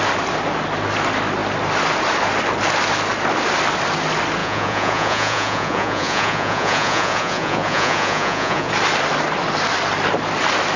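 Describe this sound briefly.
A small inflatable boat's motor running at a steady low hum that steps in pitch a couple of times, under the rush and slap of water along the hull. Wind buffets the microphone.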